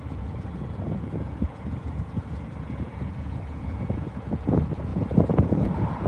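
Diesel engine of a Peterbilt semi-truck car hauler idling steadily, with a few louder rough swells near the end.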